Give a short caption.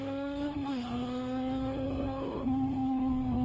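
Motorcycle engine, heard from a handlebar-mounted camera while riding in traffic, with steady wind rush. The revs rise and fall with the throttle, and the pitch drops sharply and climbs again at several quick gear changes.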